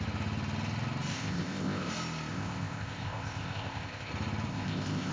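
Royal Enfield single-cylinder engine running at low revs through its stock silencer, a steady exhaust beat whose pitch rises and falls slightly.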